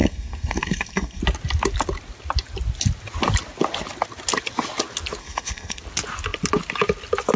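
Hands digging and squeezing through wet mud: a faint, irregular stream of small wet squelches, clicks and slaps.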